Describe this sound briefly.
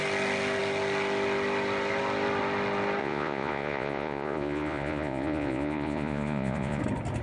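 Small dragster launching: its engine note climbs hard, holds high as it runs down the strip.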